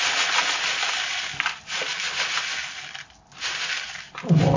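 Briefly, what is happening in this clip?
Rolled oats pouring from a plastic bag into a plastic tub.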